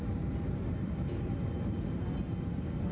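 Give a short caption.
Jet airliner cabin noise on approach: a steady low rumble of engines and airflow heard from a window seat near the wing engine, with a faint steady whine above it.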